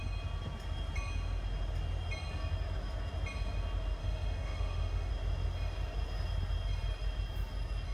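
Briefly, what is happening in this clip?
Union Pacific diesel freight locomotive approaching and passing, its low engine rumble steadily growing louder.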